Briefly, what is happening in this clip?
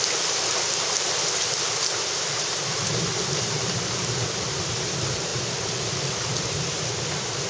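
Heavy wind-driven rain in a storm, a steady loud hiss of rain and spray.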